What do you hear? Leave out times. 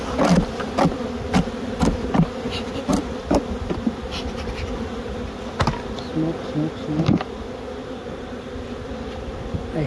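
Swarm of honeybees buzzing steadily around opened hives. Several sharp knocks from hive equipment being handled cut through it.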